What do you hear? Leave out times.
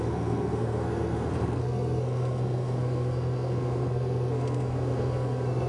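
Engine and road noise of a four-wheel drive cruising at highway speed, heard inside the cabin.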